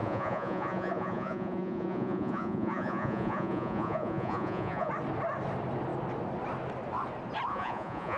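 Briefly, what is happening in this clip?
Dogs barking over and over in short, frequent barks, with people talking in the background.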